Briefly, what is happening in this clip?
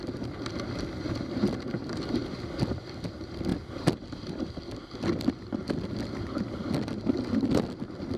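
Dog sled gliding over a snowy trail: a steady scraping of the runners on snow, broken by frequent sharp clicks and knocks from the sled.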